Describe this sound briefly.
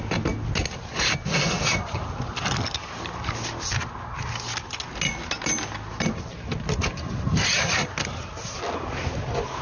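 Irregular clanks, knocks and scraping as the metal parts of a satellite dish roof mount and a cordless drill are handled on asphalt shingles.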